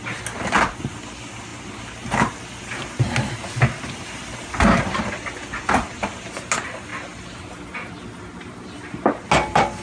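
Stainless steel pot and lid being handled: scattered sharp clinks and knocks every second or so, with a quick run of several knocks near the end.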